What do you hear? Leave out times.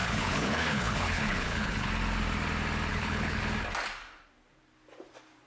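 2016 BMW R1200GS's liquid-cooled boxer twin idling steadily.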